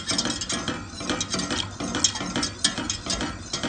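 Wire whisk beating a milk-and-roux sauce in a stainless steel saucepan, its wires scraping and clicking quickly and unevenly against the pan as milk is worked into the butter-flour roux.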